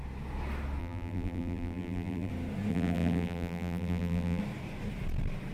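A Ford Ka 1.0 three-cylinder engine running, heard from inside the cabin as the car drives at low speed. The engine note shifts in pitch about halfway through.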